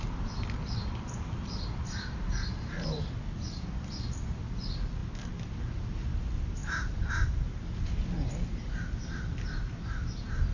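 Birds calling in three short runs of two to five calls each, over a steady low background rumble.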